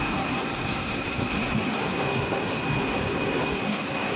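Jet turbine running steadily: an even rushing noise with a high, steady whistle.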